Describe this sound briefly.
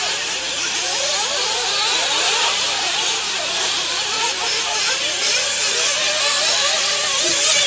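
Several 1/8-scale nitro RC buggies' small two-stroke glow engines racing at once. Their high whines rise and fall as the cars accelerate and brake, and one engine is louder.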